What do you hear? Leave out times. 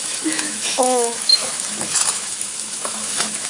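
Brain and sliced onions sizzling in oil in a frying pan, with metal tongs clicking and scraping against the pan as the brain is pressed and broken apart.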